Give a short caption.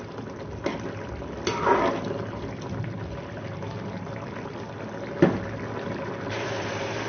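Chicken curry gravy bubbling and cooking down in a steel kadhai over a high gas flame, with a spoon now and then knocking against the pan.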